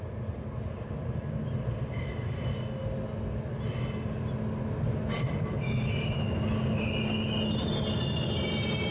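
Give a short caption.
HD300 hybrid shunting locomotive moving slowly through the yard: its wheels squeal high-pitched over curved track and points, over a steady engine hum.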